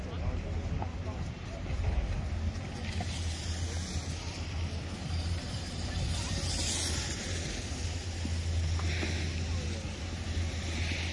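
Wind buffeting the microphone on an open ski slope, a steady low rumble, with a broad hiss joining about three and a half seconds in and faint voices of people around.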